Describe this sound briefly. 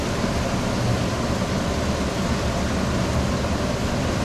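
Laboratory water flume running: a steady rush of flowing water with a low steady hum underneath.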